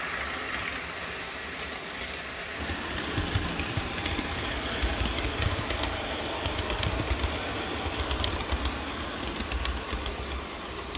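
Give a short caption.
Model train running on the layout's track.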